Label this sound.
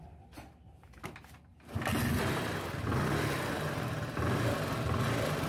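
motorcycle engine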